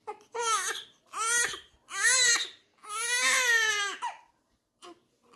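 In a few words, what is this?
baby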